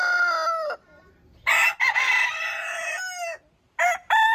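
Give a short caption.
Roosters crowing, several different birds in turn.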